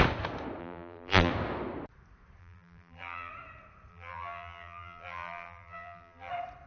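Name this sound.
shotgun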